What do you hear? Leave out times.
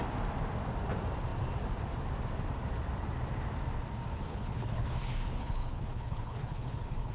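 City road traffic: a steady rumble of engines and tyres from vehicles driving along the street.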